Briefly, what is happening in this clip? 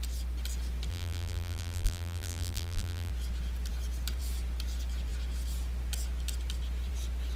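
Stylus scratching and tapping on a pen tablet as handwriting is written, in quick irregular strokes, over a steady low electrical hum.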